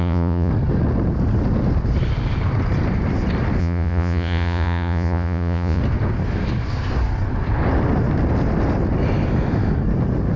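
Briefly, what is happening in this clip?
Steady wind noise buffeting the microphone, a constant low rumble, over the wash of choppy sea water.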